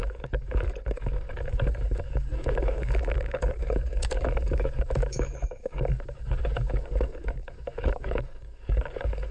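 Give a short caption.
Muffled water rumble and sharp knocks and clicks heard through an underwater camera's housing as it sinks and is dragged along with the fishing magnet on its rope.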